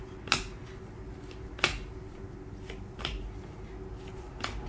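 Paper trading cards flipped one at a time off a stack by gloved hands. Each card gives a short sharp snap, about one every second and a half.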